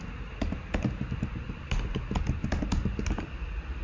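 Typing on a computer keyboard: separate keystrokes at an uneven pace of about three a second, entering a command in a terminal.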